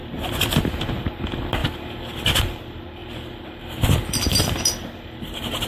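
Light, irregular scratching, rustling and clicking on nylon fabric and mesh as a Persian kitten paws and shifts about inside a pop-up play tent. The clicks come in an uneven scatter, busiest about three and a half to four and a half seconds in.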